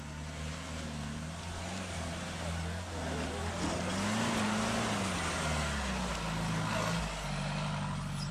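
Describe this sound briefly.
First-generation Mahindra Thar's diesel engine revving as it climbs a rutted dirt track, its pitch rising and falling with the throttle.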